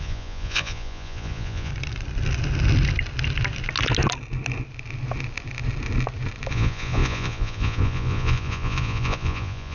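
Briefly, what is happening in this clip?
Knocks and rustle of an action camera being handled above water.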